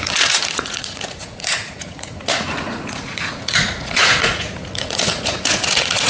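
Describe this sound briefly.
Foil wrapper of a 1991 Upper Deck football card pack crinkling in the hands in irregular crackles as it is picked up and handled.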